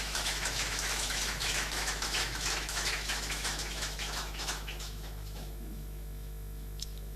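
Scattered applause from a small congregation, thinning out and dying away about four and a half seconds in.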